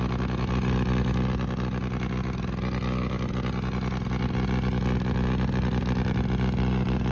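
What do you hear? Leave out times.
Farmtrac tractor's diesel engine running at a steady speed while the tractor drives along a road.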